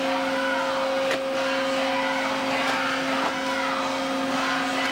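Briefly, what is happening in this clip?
Steady machinery drone with a constant hum aboard a fishing vessel.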